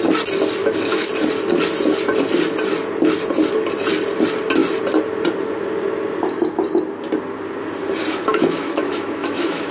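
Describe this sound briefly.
A spatula stirring and scraping popcorn kernels in hot oil around the bottom of an aluminium pressure cooker, with many short scrapes and clicks of kernels against metal.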